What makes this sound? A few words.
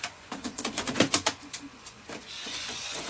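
pheasant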